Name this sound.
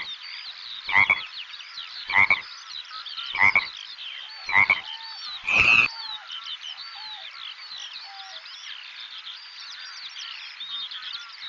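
frog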